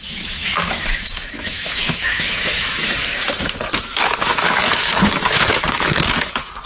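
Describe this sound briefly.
Paper and packaging rustling and crinkling as items in a wicker basket are rummaged through and a kraft paper envelope is handled.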